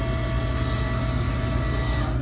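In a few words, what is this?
syringe pump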